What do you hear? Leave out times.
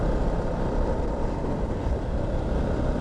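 Single-cylinder Herald motorcycle running steadily while being ridden at road speed.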